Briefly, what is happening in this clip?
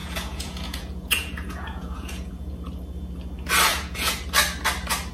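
Close-up eating sounds: chewing and mouth clicks, with a plastic fork clicking and scraping in a small takeout side cup of string beans.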